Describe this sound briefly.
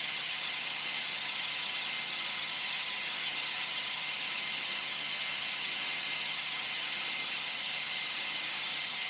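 Sewer hydro-jetter running steadily, jetting high-pressure water to cut roots out of a sewer main. It makes a constant loud hiss over a machine drone, with a slow, even pulse.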